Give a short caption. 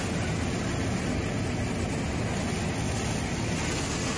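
Steady rushing, rumbling noise of a fire hose stream spraying burning brush, over a running engine.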